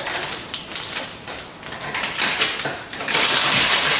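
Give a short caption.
Kitchen knife slicing strips through a baked slab of toasted oats, almonds and dried fruit on baking paper over a wooden board.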